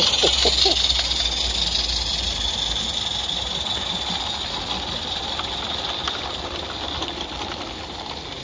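A 16mm-scale live-steam garden-railway locomotive hissing steam as it passes with its train and draws away, the hiss loudest at first and fading steadily.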